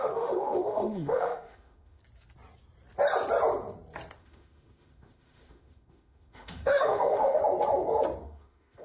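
A dog barking loudly in three drawn-out bouts, each about a second long and a few seconds apart.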